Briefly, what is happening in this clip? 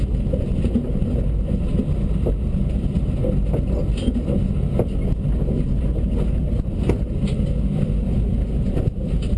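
Dacia Duster rally car driving on a rough unpaved track, heard from inside the cabin. A steady, loud engine and road rumble is broken throughout by short knocks and rattles from the bumps.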